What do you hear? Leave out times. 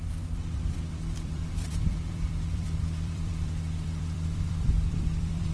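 Acura TL Type-S 3.2 L V6 running straight-piped with no mufflers, a low, steady exhaust drone at low revs as the car moves slowly out of a driveway and into the street.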